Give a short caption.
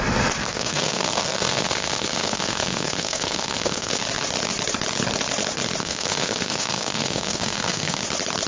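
Happy Boom Peacock Fountain ground fountain firework burning: a steady hiss of spraying sparks thick with crackling pops.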